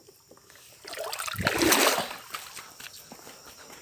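Water sloshing and splashing in and around a plastic bucket worked in pond water: a rush of water that builds about a second in, peaks briefly and fades, with small knocks and drips around it.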